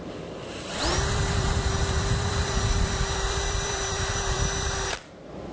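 Cordless drill boring a quarter-inch hole into the end grain of a wooden pallet runner: the motor winds up quickly about a second in, runs at a steady pitch for about four seconds, then cuts off suddenly.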